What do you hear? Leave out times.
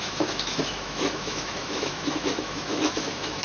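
Screws being undone on an old elevator button panel: faint, irregular scraping and small clicks.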